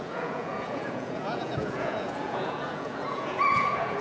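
Background chatter of a crowd in a large hall, with a dog giving a short high-pitched whine near the end.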